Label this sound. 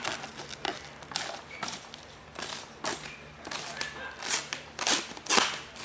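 plastic film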